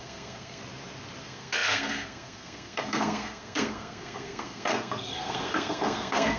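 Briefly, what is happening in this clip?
Wooden spatula knocking and scraping against a non-stick wok while stirring ash gourd curry with grated coconut.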